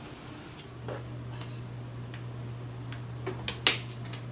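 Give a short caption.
Metal spatula tapping and scraping on a plastic cutting board while fish-cake paste is spread and shaped.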